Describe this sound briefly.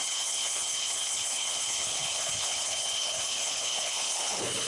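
Corded Makita half-inch-chuck drill spinning up to speed and running steadily as a small pilot bit cuts through the thin sheet-steel floor of a pickup bed.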